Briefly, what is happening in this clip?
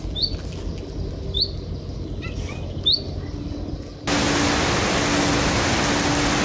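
A cricket chirping at night.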